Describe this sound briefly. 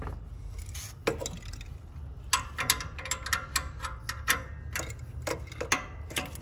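A 12 mm wrench turning nuts on studs.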